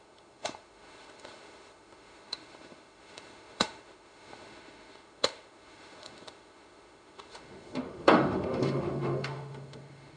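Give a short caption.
Light clicks and ticks of small parts being handled on a clear acrylic shelf.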